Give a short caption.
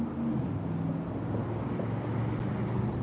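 A car engine running steadily: a low, even hum whose pitch wavers slightly.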